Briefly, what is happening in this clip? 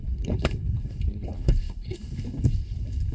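Steady low rumble of wind and water around a small open boat, with a few scattered knocks and clicks as fishing tackle is handled.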